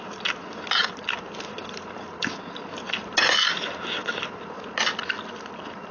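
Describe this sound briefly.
A person chewing and biting food close to the microphone, with irregular sharp crunches and mouth clicks.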